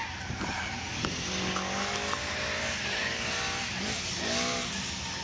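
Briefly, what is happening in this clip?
Rally car engine revving hard, the revs rising and dropping again and again as it works through the gears, with tyres squealing on tarmac.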